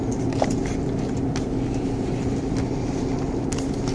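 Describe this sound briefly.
Foil trading-card pack wrappers crinkling and tearing as packs are opened.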